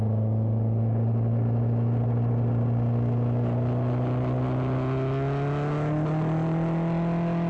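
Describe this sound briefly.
Kawasaki ZX-6R 636 sportbike's inline-four engine holding a steady high pitch at speed, with wind rush.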